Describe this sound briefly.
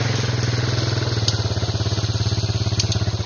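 Yamaha Moto-4 ATV engine running as the quad drives along a forest trail towing a log trailer, growing gradually louder as it comes closer. Scattered sharp clicks and crackles sound over the engine.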